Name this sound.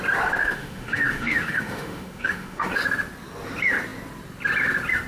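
bulbul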